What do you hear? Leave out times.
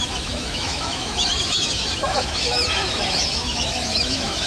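A dense chorus of many birds chirping and twittering continuously.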